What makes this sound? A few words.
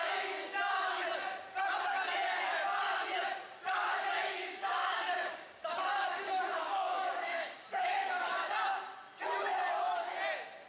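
chanting group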